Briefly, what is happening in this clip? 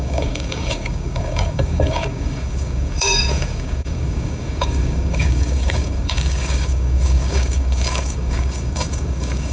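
Metal spoon scraping through thick cookie dough in a glass bowl, with a few clicks against the glass.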